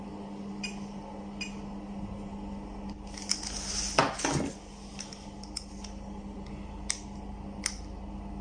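Small sharp metallic clicks and taps as multimeter test-probe tips are pressed against a transistor's pins, with a brief rustle of handling about three and a half seconds in, over a steady low hum.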